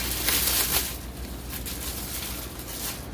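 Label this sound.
plastic wrap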